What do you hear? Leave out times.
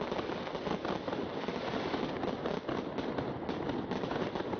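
Fireworks going off without a break: a dense, continuous crackle of rapid small bangs that runs on throughout.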